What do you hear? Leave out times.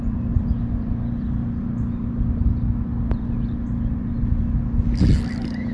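Wind rumbling on the microphone over a steady low hum.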